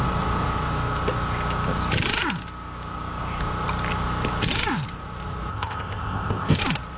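Impact wrench hammering wheel lug nuts loose, one nut after another. Three times the hammering ends in a short sharp burst and a falling whine as the tool stops.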